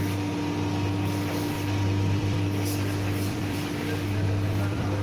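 Steady low machine hum that holds two constant pitches without a break, with faint paper rustling about two and a half seconds in.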